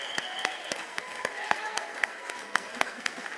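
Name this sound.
applause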